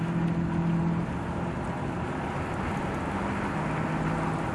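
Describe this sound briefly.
Ram 2500 heavy-duty pickup truck driving at a steady speed, its engine holding an even drone over tyre and road noise.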